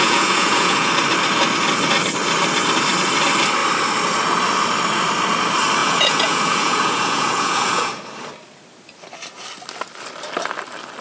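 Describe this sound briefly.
Backpacking gas-canister stove burner running under a pot of water with a steady hiss.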